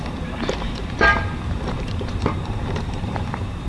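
Footsteps on a paved sidewalk at walking pace, roughly two steps a second, with one sharper, louder click about a second in.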